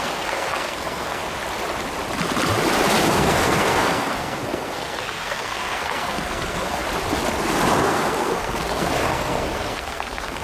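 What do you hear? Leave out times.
Small sea waves washing over and splashing against a shoreline rock.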